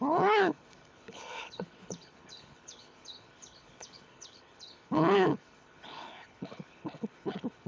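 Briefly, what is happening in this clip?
Eurasian eagle-owls calling at the nest.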